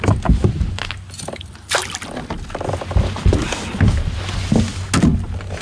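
Irregular knocks and clunks of gear being handled aboard a fishing kayak as a landing net is swung about, with a stretch of hiss around the middle.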